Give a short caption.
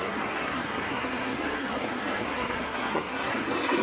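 TYM T574 tractor's diesel engine running steadily under load while its front-loader bucket pushes mud through shallow, rushing creek water.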